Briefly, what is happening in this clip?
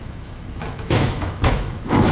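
Gordon Setter puppy climbing into a wire dog crate and scrabbling at the bedding, with the crate rattling.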